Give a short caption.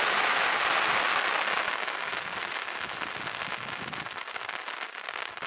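Daytime fireworks display.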